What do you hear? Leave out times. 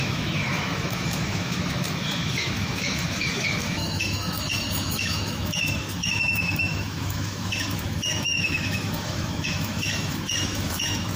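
Rabbits chewing cauliflower leaves, with soft crisp clicks of the leaves being bitten. Short, high, slightly falling bird chirps repeat irregularly over them.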